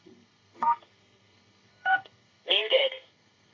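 A knock, then two keypad tones pressed on a cordless phone handset about a second apart, with the tone pairs of star and six, the keypad code for muting and unmuting on a conference call line. A short sound from the phone's speaker with a bending pitch follows near the end.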